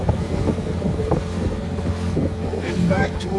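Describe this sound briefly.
Small outboard motor running at a steady speed, driving an inflatable boat across calm water.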